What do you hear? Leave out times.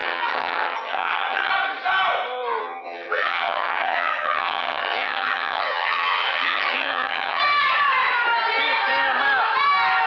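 Wrestling crowd shouting and cheering, many voices yelling at once.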